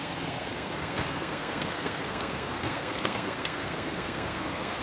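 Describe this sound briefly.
Steady rush of flowing stream water, with scattered short crackles and snaps of dry leaves and twigs being trodden or handled.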